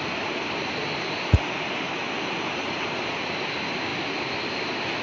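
Steady rushing of river water flowing, with a faint steady high whine over it and a single sharp knock about a second in.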